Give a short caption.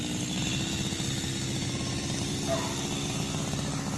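Two-stroke chainsaw engine running steadily at an even pitch.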